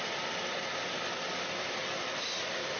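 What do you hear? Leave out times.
Steady mechanical hum with a few light, sharp clicks scattered through it as small plastic tablet parts and a plastic pry tool are pressed and handled.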